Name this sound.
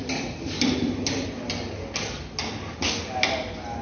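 footsteps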